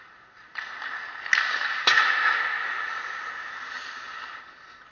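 Ice hockey play heard from a camera on the goal net: skate blades scraping and carving on the ice, strongest in the middle and then fading. There are two sharp clacks about half a second apart, about one and a half seconds in.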